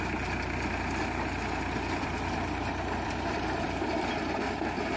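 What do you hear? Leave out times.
Farmtrac 6045 45 hp tractor's diesel engine running steadily under load while pulling a rotary tiller, its blades churning through dry soil.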